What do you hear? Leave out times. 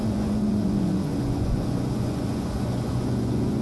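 A 2014 VW Golf VII R's turbocharged 2.0-litre four-cylinder engine, heard from inside the cabin at speed on a wet track, over heavy tyre and road noise.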